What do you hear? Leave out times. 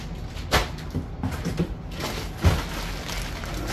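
Plastic bags of packaged bait rustling as they are handled and lifted out of a cardboard box.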